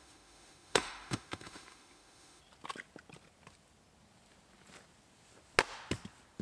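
Axe splitting firewood on a log chopping block: two sharp chops about five seconds apart, each followed by a short clatter of split pieces falling, with lighter wooden knocks in between as the next piece is set up.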